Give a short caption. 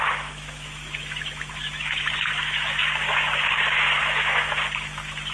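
African elephant bulls wading and drinking in a waterhole: water sloshing, pouring and splashing in uneven swells. A faint steady low hum runs underneath.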